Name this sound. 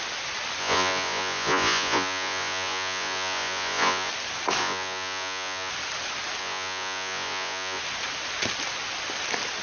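rain, wood cracking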